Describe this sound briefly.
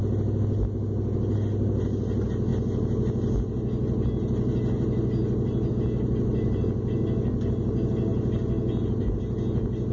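LS1 V8 of a 1998 Pontiac Trans Am heard from inside the cabin while driving slowly.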